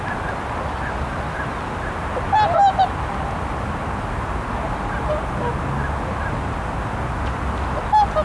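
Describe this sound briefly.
Waterfowl calling in short, harmonic calls.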